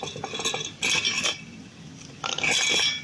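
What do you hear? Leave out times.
Metal tools and bracket parts clinking and tapping against each other as they are handled, a scatter of separate clinks with short metallic rings.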